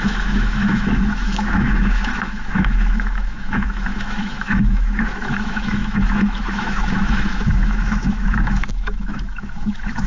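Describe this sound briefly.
Water rushing and splashing against the hull of a small Sabot sailing dinghy moving through choppy water, with wind buffeting the microphone. A loud, continuous wash broken by many small slaps of waves on the hull.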